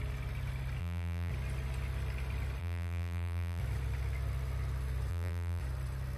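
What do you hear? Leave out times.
Heavy earthmoving vehicle's diesel engine running steadily.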